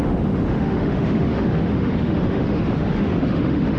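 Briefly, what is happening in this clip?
Motorcycle on the move: steady engine noise mixed with wind rush over the microphone.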